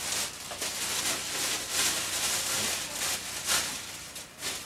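Gift wrapping rustling and crinkling in irregular surges as a present is unwrapped by hand. It dies down shortly before the end.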